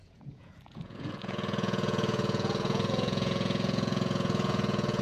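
A small boat engine starting about a second in, then running steadily with a fast, even beat.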